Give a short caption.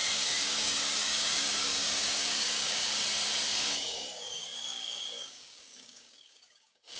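A few faint knocks and taps of handling.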